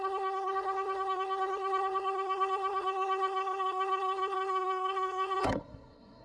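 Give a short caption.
Electric motor and propeller of an FPV model aircraft, heard through its onboard camera.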